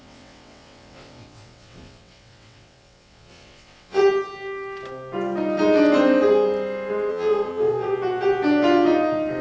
berlin, am zeughaus: zeughauskino - the city, the country & me: cinema of the german historical museum
eunice martins accompanies the silent film "lieb vaterland, magst ruhig sein" (1914) on the piano
the city, the country & me: january 30, 2014